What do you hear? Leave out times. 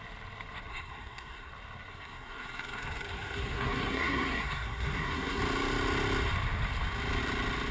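Dual-sport motorcycle engine running under way on a dirt road, heard from on the bike.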